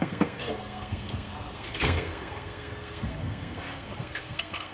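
Scattered metal clicks and knocks as the ring gear and carrier of a Ford 8.8 rear differential are handled during removal of the 3.31 gears, with a louder knock about two seconds in.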